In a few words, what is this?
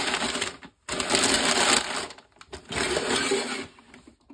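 tissue paper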